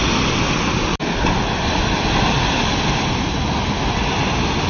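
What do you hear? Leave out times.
Large waves breaking on a rocky shore: a steady, heavy rush of surf.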